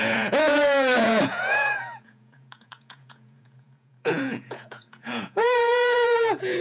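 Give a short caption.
A boy's wordless yells: two long, loud cries.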